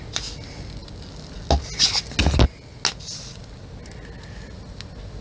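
A handheld leatherworking tool knocking and tapping on leather laid on a cutting mat: a scattering of sharp taps, with the heaviest knock about two and a half seconds in.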